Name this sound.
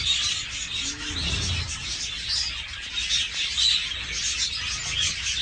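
finch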